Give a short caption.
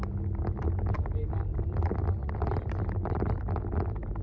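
Car cabin road noise from driving on an unpaved dirt road: a steady low rumble with frequent small knocks and rattles from the bumpy surface.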